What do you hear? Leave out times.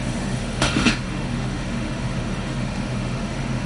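Kitchen utensils clinking against dishes and a wok.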